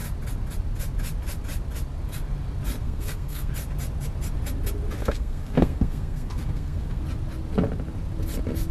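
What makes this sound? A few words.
paintbrush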